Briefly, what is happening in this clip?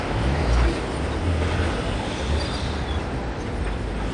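Street traffic at a busy city intersection.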